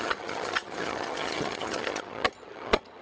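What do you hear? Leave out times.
Hatchet chopping into a fallen tree trunk.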